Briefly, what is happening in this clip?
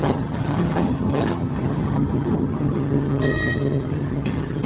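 Narrow-gauge diesel train rolling past close by, with a steady rumble and wheels clicking over the rail joints.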